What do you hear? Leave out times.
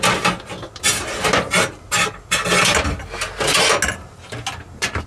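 Irregular scraping, rubbing and knocking as a bundle of electrical wires is pulled through a cabinet cavity, brushing against wood and sheet metal.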